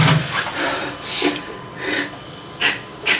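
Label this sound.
surf; breathing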